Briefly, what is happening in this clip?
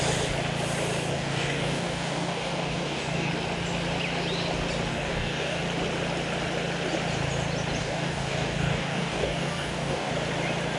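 Shallow creek running over rocky riffles, a steady rush of water.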